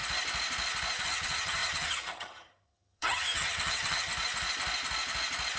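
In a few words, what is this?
dirt bike starter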